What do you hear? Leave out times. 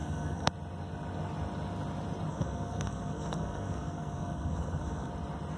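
Steady low hum and hiss of aquarium filtration running, the tank fitted with air-driven sponge filters.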